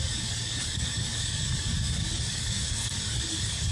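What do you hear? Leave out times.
Forest ambience: a steady high drone of insects over a low rumble.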